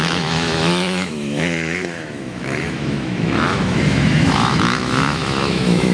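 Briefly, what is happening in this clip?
Several motocross dirt bike engines racing past, each revving up and backing off so the pitch rises and falls over and over, the engines overlapping.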